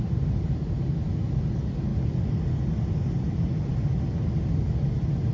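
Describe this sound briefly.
Boeing 747 heard from inside the passenger cabin during the initial climb after takeoff: a loud, steady rumble of jet engines and rushing air.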